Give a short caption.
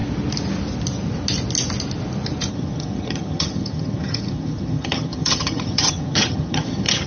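Tamiya Mini 4WD plastic chassis and propeller shaft being handled and fitted together by hand: irregular small plastic clicks, taps and light rattles.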